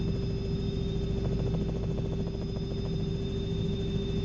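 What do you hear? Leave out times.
Robinson R66 turbine helicopter in steady cruise heard from inside the cabin: a continuous low rotor thrum with a fine rapid beat under a steady high turbine whine.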